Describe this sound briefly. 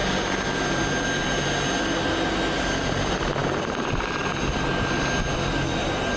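AH-64 Apache attack helicopter flying past, a steady drone of rotor and twin turboshaft engines with a constant high whine over it.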